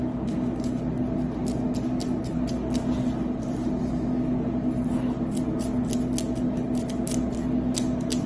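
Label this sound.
scalp scratching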